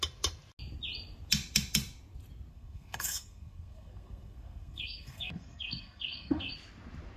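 A metal spoon clinks against a stainless steel pot of rice, followed by a few more sharp taps. Short high chirps repeat several times, mostly in the second half, like a small bird.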